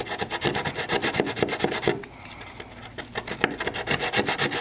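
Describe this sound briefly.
A small piece of sandpaper rubbed by hand in quick, short scratching strokes into the cracks and holes of a pallet-wood panel, scuffing and cleaning out the defects so epoxy will bond.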